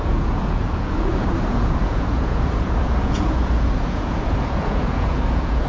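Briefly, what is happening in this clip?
Steady road traffic: cars passing with a continuous low rumble and no breaks.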